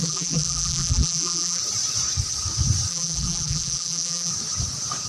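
Steady high-pitched drone of night insects over a soft hiss from chicken cooking in a wok over a wood fire, with several soft low thumps.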